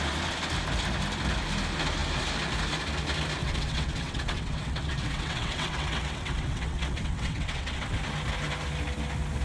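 Gravel pouring from a wheel loader's bucket into a pickup's bed: a loud rushing rattle, loudest at first and tapering off, with scattered clicks of single stones later on. A Cat wheel loader's diesel engine runs steadily underneath.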